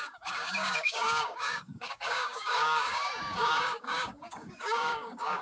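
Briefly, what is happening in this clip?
A flock of domestic geese honking and calling over one another in many short, overlapping calls.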